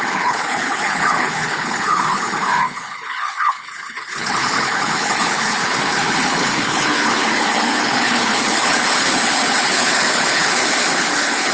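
Engine of an AIMIX AS2.6 self-loading concrete mixer running as the machine drives close past, a steady loud noise that sets in after a brief dip about three and a half seconds in.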